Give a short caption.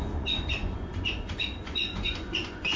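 Bird-like chirping.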